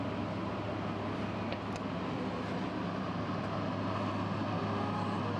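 Electric fan running steadily in the lid of an ice chest, blowing air out through a 4-inch PVC elbow: a constant low hum with a steady rush of air.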